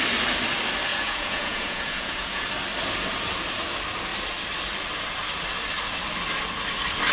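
OO gauge model train running on the track: a steady hissing running noise that grows louder near the end as the model Stephenson's Rocket and its carriages come through the points toward the camera.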